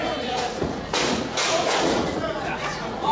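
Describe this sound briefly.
Spectators shouting.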